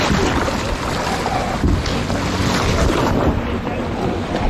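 Canoe paddle strokes splashing and pulling through the water, with sharp knocks or splashes every second or so, over wind on the microphone.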